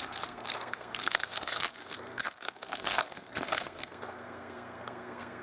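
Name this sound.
card pack wrapper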